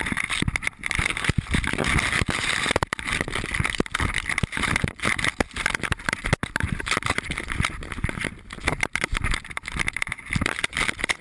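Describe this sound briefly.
Tall grass and brush rushing and scraping against a dog-mounted GoPro case as the dog runs through it, with many knocks and rubs on the camera housing.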